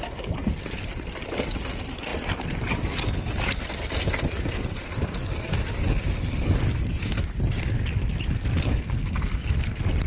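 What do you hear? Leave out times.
Mountain bike riding down a rocky dirt trail, heard from a GoPro mounted on the bike: wind buffets the microphone, the tyres crunch over loose stones, and the bike rattles with many small knocks.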